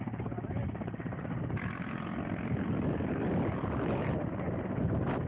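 Helicopter rotor chopping overhead, a fast, steady beat of pulses.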